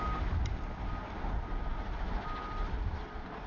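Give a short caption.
Heavy quarry machinery running: the diesel engine of a Volvo L350F wheel loader over the rumble of a rock crushing plant, with wind buffeting the microphone.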